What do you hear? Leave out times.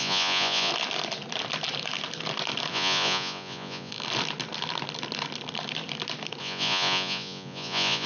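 Clear plastic packaging bag crinkling in irregular bursts as it is handled and pressed around an orange squishy toy inside it.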